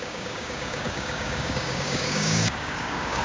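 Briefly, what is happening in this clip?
Street traffic noise from cars driving and waiting at city intersections.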